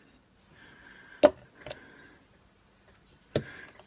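Clear rubber stamp on its stamping block being set down and pressed onto paper: a few sharp clicks and taps, the loudest about one and a half seconds in.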